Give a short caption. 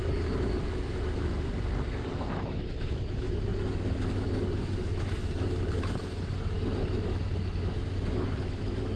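Adventure motorcycle's engine running steadily at low trail speed while riding a rough dirt forest track.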